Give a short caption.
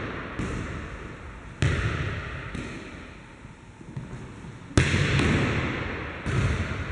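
Volleyballs being struck during a serve-receive passing drill on a hardwood gym court.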